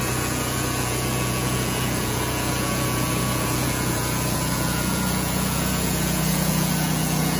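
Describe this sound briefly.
Engine of a Range Road RR5032 portable band sawmill running steadily while its band blade saws lengthwise through a squared log.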